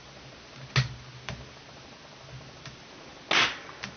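Small fly-tying scissors snipping fibres: a sharp snip about a second in and a louder one near the end, with a couple of fainter clicks between.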